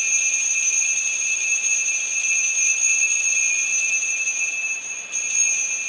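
Consecration bell ringing continuously at a Mass while the host is elevated, marking the consecration. The ringing is steady and high-pitched, dips briefly about five seconds in, and fades near the end as the host is lowered.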